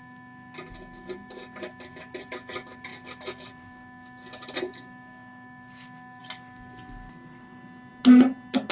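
A hex nut spun by hand down a steel threaded rod, its threads clicking rapidly against the rod, over a faint steady hum. The clicking stops about three and a half seconds in, with a short run of clicks a second later. Near the end, loud crackling bursts come as a welding arc is struck on the nut.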